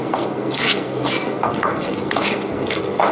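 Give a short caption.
Metal spoon stirring sticky minced pork in a stainless steel mixing bowl: irregular clinks and scrapes of the spoon against the bowl.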